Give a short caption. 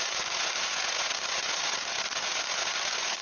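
A Winda 'Bucket of Fun' consumer fireworks fountain spraying sparks with a dense, steady hissing crackle.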